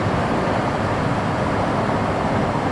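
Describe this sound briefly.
New Volkswagen Beetle driving along the road.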